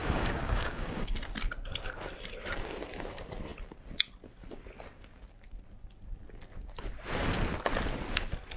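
Close-up eating sounds: spicy sea snails being sucked out of their shells and chewed, in uneven noisy spells with small clicks.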